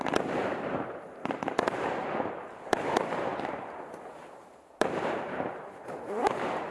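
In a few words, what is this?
firework cake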